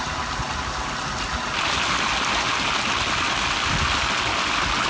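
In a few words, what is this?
fountain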